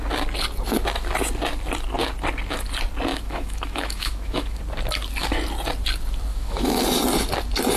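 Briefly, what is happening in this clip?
Close-miked eating: a person chewing and biting spicy stir-fried octopus and noodles, with many quick crisp crunches.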